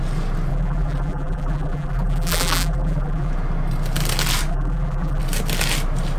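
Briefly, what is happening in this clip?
Kitchen knife cutting through crisp mizuna stalks on a wooden cutting board.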